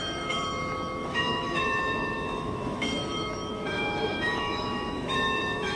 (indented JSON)
{
  "title": "Place des Héros, Arras, France - Atmosphere on Heroes Square, Arras",
  "date": "2020-01-17 11:56:00",
  "description": "People and chimes in Arras, Heroes Square, Binaural, Zoom H3VR",
  "latitude": "50.29",
  "longitude": "2.78",
  "altitude": "78",
  "timezone": "Europe/Paris"
}